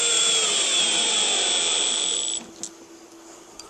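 Cordless drill driving a fastener to mount a tractor seat back: a steady high motor whine that slides slowly lower in pitch as it runs under load, stopping a little over halfway through, followed by a few light clicks.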